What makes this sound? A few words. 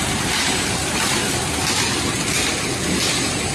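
factory machinery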